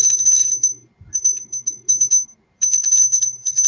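Small hand-painted glass bell shaken by hand, its clapper striking rapidly so the bell rings at a high, clear pitch. The strokes come in bursts: a quick run at first, a few scattered strokes after a short pause, then fast steady ringing through the last second or so.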